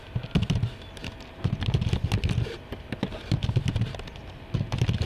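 Typing on a computer keyboard: about four short runs of rapid keystrokes, each key a sharp click with a dull thud.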